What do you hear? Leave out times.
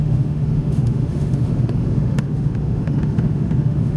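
Steady cabin noise of an Airbus A330 airliner descending on approach: engine and airflow as an even low rumble.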